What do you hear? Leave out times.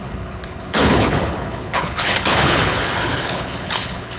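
A heavy clock face falling from a crane line down a brick tower, giving a series of loud bangs and clattering knocks as it strikes the aerial lift and the tower and crashes to the ground.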